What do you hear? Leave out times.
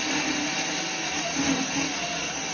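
A belt-driven 775 DC motor power spindle runs a 15/64-inch drill dry into cast iron, giving a steady motor whine over a broad hiss. The whine sags and wavers in pitch as the drill is fed in under load.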